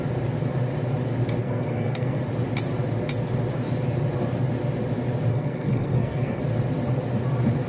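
A metal utensil stirring thick gram-flour batter in a glass measuring cup, with a few sharp clicks of metal against glass, most of them in the first half. A steady low hum runs underneath.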